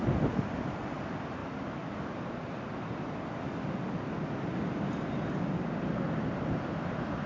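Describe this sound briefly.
Storm-surge waves breaking and pouring over a seawall, a steady rush of surf. A 60–70 mph gale buffets the microphone throughout.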